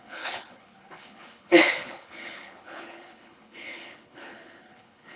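A man's sharp breaths out with effort during a floor exercise, a few short puffs spaced a second or two apart, the loudest about one and a half seconds in.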